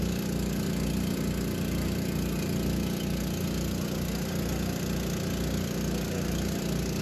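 A passenger boat's motor running steadily, heard from on board: a continuous low hum with a slow, regular throb underneath.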